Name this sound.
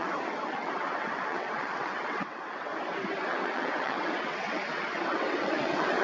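jet airliner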